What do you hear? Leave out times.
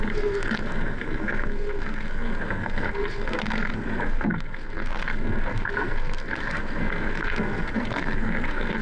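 Water rushing and splashing along the hull of a Nelo Vanquish 3 sprint racing kayak paddled hard at race pace. The paddle blades catch and pull through the water in a steady, continuous stroke rhythm, heard close up from the kayak's rear deck.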